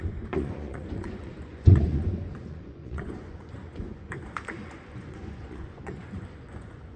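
Scattered sharp clicks and knocks over a low rumble, with one heavy thump about two seconds in.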